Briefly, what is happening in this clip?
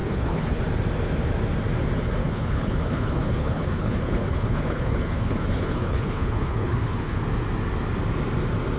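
Car engine and road noise heard from inside the cabin as the car drives.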